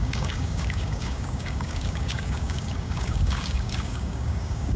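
Puddle water splashing and sloshing as a toddler slaps it with his hands and moves his rubber rain boots in it: scattered small splashes, with a louder splash near the end, over a steady low rumble.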